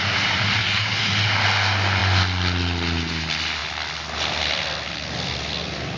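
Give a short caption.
Small single-engine propeller airplane landing and rolling past on the runway.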